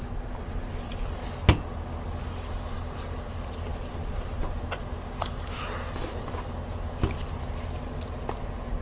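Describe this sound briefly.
Close-miked chewing and biting: a person eating grilled catfish and raw onion by hand, with wet mouth clicks and smacks, over a steady low hum.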